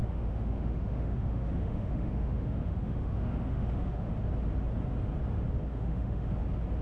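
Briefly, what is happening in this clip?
Steady in-cab noise of a truck cruising at motorway speed: engine drone and tyre and road rumble, heaviest in the deep low end.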